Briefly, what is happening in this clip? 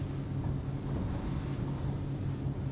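Cobia 237 center-console boat under way: its outboard engine drones steadily under rushing water.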